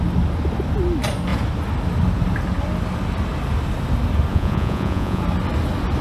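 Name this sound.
pigeon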